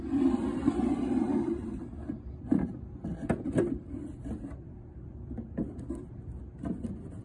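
A painted wooden panel sliding along the top edges of a wooden box, wood rubbing on wood for a couple of seconds, then a handful of knocks and taps as it is pushed into place.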